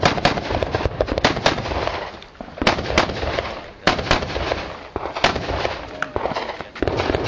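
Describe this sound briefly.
Gunshots in irregular quick pairs and short strings, a dozen or more sharp cracks with short pauses between groups as the shooter moves through a course of fire.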